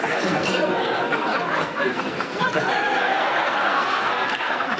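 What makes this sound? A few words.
audience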